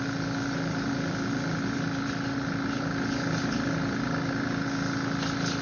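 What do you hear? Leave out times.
Small airbrush air compressor running with a steady hum and hiss.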